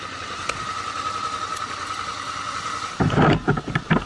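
Motorcycle engine running in street traffic, with a loud, rough burst of sound about three seconds in.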